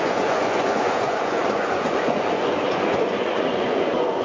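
Model train running along the track, a steady rolling noise of wheels on rail.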